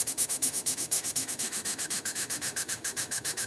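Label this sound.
marker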